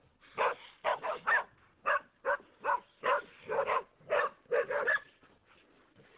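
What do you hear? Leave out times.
Pig-hunting dogs barking rapidly and without let-up at a wild boar they are holding at bay.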